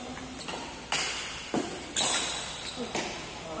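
Badminton rackets striking a shuttlecock during a rally: four sharp hits with a short echo, the loudest about a second and about two seconds in.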